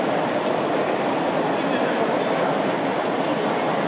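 Steady background noise of open microphones in a large legislative chamber, with faint indistinct voices.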